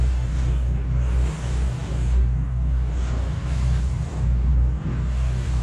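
Fishing boat under way: its engine keeps up a steady low hum under wind buffeting the microphone and the rush of sea water.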